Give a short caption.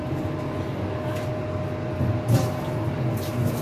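Kitchen handling of pots and utensils.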